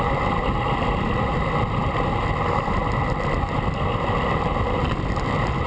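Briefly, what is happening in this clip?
Steady wind rushing over a camera mounted on a moving road bike.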